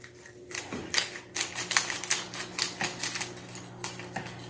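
Scissors cutting open a thin plastic bag: a quick, irregular run of snips and plastic crinkles, starting about a second in.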